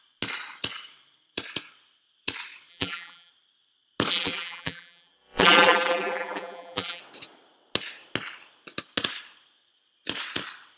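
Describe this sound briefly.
Small fireworks going off.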